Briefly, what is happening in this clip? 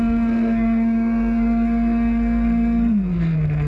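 50cc two-stroke racing scooter engine (MBK Mach G prototype) at full throttle around a track. It holds a high, steady note on the straights and drops in pitch several times as it slows for corners, rising again on the way out.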